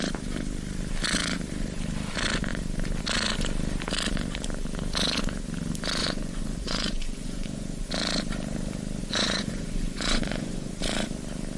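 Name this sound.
cat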